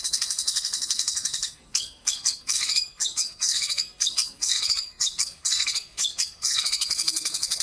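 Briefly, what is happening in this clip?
Long-tailed shrike (cendet) calling in fast, dense, high-pitched chatter.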